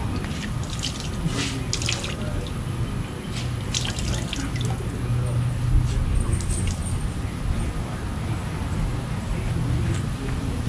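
Water dripping and trickling from a wet cotton T-shirt back into a plastic tub as it is lifted out and wrung.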